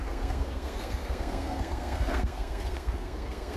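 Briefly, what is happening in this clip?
An uneven low rumble of wind buffeting a phone microphone outdoors, with no distinct mechanical rhythm.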